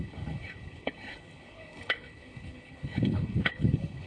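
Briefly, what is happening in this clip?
A metal spoon scraping and knocking against aluminium cookware as sliced onions and their oil are tipped from a wok into a pot of chicken curry, with a low sizzle underneath.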